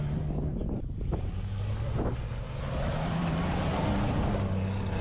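Toyota FJ Cruiser's engine running under load as its tyres churn through loose sand, its pitch shifting a little, with wind buffeting the microphone.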